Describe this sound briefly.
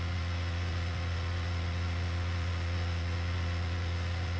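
Hot air rework station running with a steady, even hum, blowing hot air onto an iPhone SIM card reader to melt the solder and free it from the logic board.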